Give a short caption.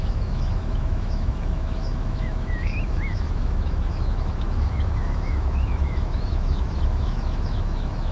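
Small birds chirping, many short high notes repeated over a steady low rumble.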